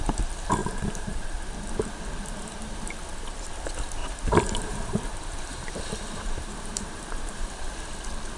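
Underwater sound at a snorkeller's camera: a steady wash of moving water and bubbles, with a few knocks and clicks about half a second in, around four and a half seconds, and a cluster near the end.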